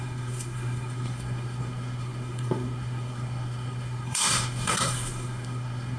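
Metal baking tray clattering twice as it is set down on the oven's round wire rack, over a steady low hum.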